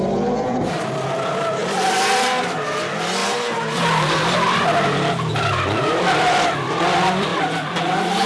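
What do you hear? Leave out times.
Two Nissan S13 drift cars sliding in tandem. The engines rev up and fall back over and over as the throttle is worked through the drift, over a steady squeal and hiss of rear tires spinning and sliding on the asphalt.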